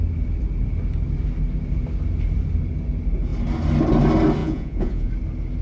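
Film soundtrack of a tense scene: a low, steady rumbling drone with a faint high tone above it, and a brief louder noise, like a scrape or rustle, at about four seconds.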